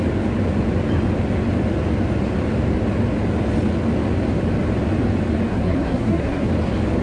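Steady low rumble of background noise at an even level, with no distinct events.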